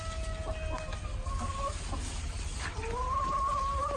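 Chicken calling: a couple of short held notes in the first two seconds, then one long drawn-out call of nearly two seconds that rises a little and dips at the end.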